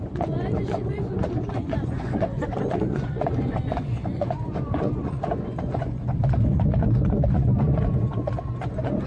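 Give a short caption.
Hooves of a pair of cart horses clip-clopping at a steady walk on a paved road.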